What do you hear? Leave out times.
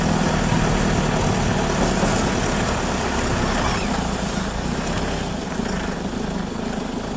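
Vehicle engine running steadily as the vehicle drives slowly across a grass field, heard from inside the cab as a continuous low drone.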